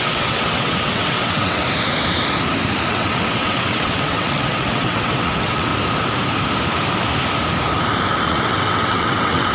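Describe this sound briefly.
Steady rushing of a fast mountain stream and waterfall tumbling over rocks.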